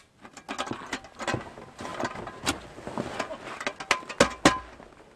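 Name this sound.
clicks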